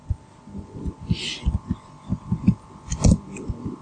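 Computer keyboard being typed on: a run of light, irregular key taps with one sharper, louder keystroke a little past three seconds in, the Enter key ending the line. A faint steady electrical hum lies underneath.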